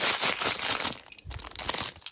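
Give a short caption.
Crinkly plastic lollipop wrapper being torn open and crumpled by hand.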